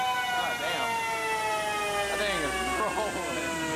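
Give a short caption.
Twin-turbocharged Ford Shelby GT350's 5.2-litre flat-plane-crank V8 making a full-throttle dyno pull at about 12 pounds of boost.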